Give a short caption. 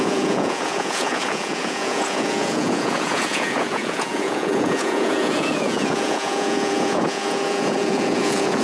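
Caterpillar 340 hydraulic excavator running steadily while its demolition grapple crushes and pulls apart a brick-and-wood house, with frequent irregular cracks of splintering wood and knocks of falling debris over the steady engine note.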